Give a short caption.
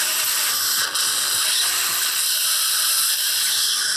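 Piezoelectric bone-surgery handpiece cutting a lateral window into the upper jawbone for a sinus lift.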